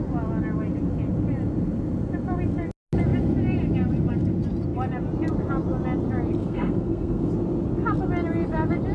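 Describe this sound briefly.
Airliner cabin noise in flight: a loud, steady low rumble of the jet engines and airflow.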